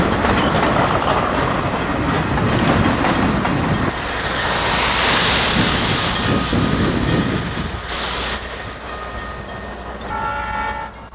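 Freight train boxcars rolling past, the wheels clicking over the rail joints, with a hissing swell in the middle. The sound fades toward the end, where a short horn tone sounds faintly.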